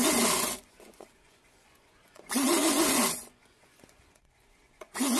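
Sewing machine stitching gold lace trim onto the edge of a silk fabric panel, in three short runs of about a second each with pauses between them as the fabric is repositioned.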